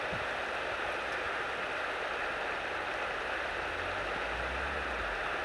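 Steady rush of running water, with a low rumble coming in over the last two seconds.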